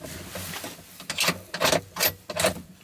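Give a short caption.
Someone moving about and handling things in a cramped room.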